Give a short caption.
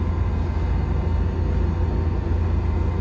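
Steady low rumble and faint hum inside a JR 103 series electric train car, with no traction-motor whine: the train is standing at a station for a crossing, its onboard equipment running.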